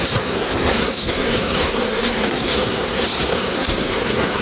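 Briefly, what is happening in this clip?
Honeybees from an opened hive humming steadily, with many short, light ticks scattered through the hum.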